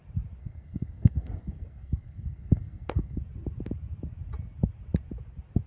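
Cauliflower florets being snapped off the head by hand: irregular crisp snaps among many soft low thuds.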